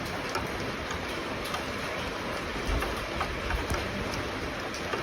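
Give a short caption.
Light rain: a faint steady hiss with scattered, irregular sharp ticks of single raindrops landing close by.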